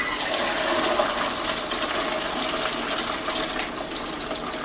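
Chicken bone broth being poured from a crock pot insert through a stainless steel colander, splashing steadily into the bowl beneath; the pour starts suddenly.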